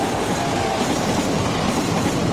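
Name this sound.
train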